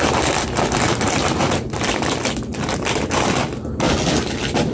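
Clear plastic zip bag crinkling and crackling in the hands as orange chips are bagged, a dense run of rustles and crackles with a few sharper crunches.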